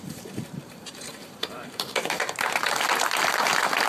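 A brief hush with faint voices, then a crowd starts clapping about halfway through, the applause quickly building and growing louder.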